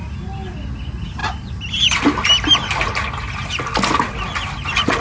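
Muscovy ducklings peeping, faint at first, then a busy chorus of high, short calls from about one and a half seconds in.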